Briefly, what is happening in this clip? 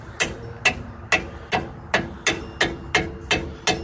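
Hand hammer beating a part of a heavy truck's front disc-brake caliper back into place.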